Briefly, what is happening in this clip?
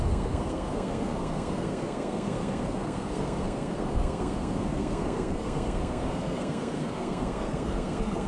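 Fast mountain stream rushing and splashing over rocks in shallow rapids: a loud, steady roar of white water.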